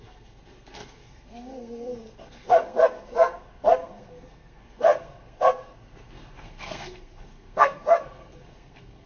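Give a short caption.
A dog barking over and over.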